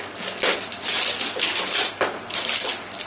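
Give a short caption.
Clear plastic shrink-wrap crinkling and crackling in quick irregular bursts as it is peeled and torn off a cardboard-and-plastic camera box.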